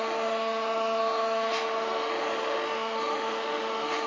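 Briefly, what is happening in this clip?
A machine running steadily: a constant hum with several held pitches over a noisy whir, with a few faint ticks.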